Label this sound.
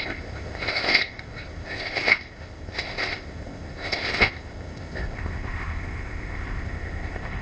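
firewood cutter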